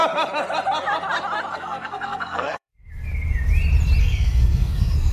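Snickering, giggly laughter for about three seconds, cut off abruptly. Then a strong low rumble of wind on the microphone, with a few faint bird chirps.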